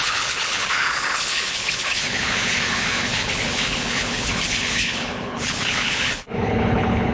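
Compressed air hissing steadily from an air hose blown around the front brake of a car with the wheel off; a low hum joins about two seconds in. Near the end the hiss cuts off and gives way to a steady mechanical hum.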